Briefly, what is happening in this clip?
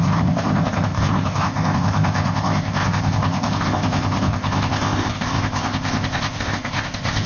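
Engine of a lifted square-body pickup truck running steadily, loud and close, with a dense fast pulsing from the exhaust.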